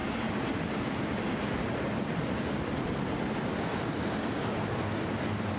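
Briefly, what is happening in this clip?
Diesel freight locomotive passing at a grade crossing.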